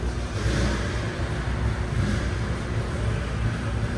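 Shelby Series 1's 4.0-litre DOHC 32-valve V8 idling steadily, heard from behind at its dual exhaust tips.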